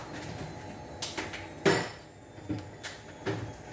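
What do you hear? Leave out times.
Scattered knocks and clatter of grocery items being handled and set down.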